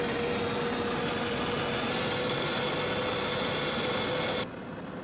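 Steady helicopter cabin noise in flight: a loud rushing drone with a thin steady whine in it. About three-quarters of the way through it drops to a quieter, plainer hiss.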